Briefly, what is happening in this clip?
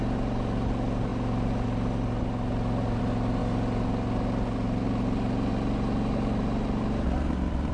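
A vehicle engine running steadily.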